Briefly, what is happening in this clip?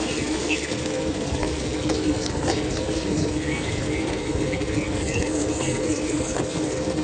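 Steady hum of a bicycle rolling along an asphalt road, holding one low tone.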